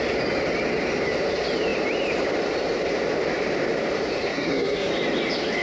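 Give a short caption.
Songbirds chirping and singing in short rapid phrases.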